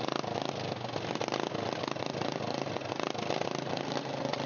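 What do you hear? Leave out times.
Racing riding lawn mowers' small engines running hard as several mowers circle and pass, their engine notes overlapping and rising and falling steadily.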